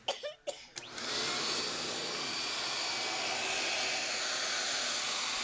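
An upright vacuum cleaner switches on about half a second in, after a couple of short knocks, and then runs steadily with a loud, even whoosh of motor and airflow.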